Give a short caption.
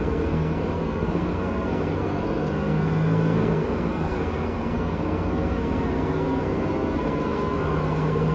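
Transbus ALX400 Trident double-decker bus heard from inside the saloon, its rear-mounted diesel engine and drivetrain running on the move.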